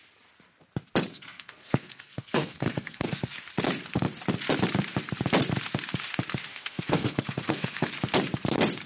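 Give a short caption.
Many rifles firing at once along a range firing line.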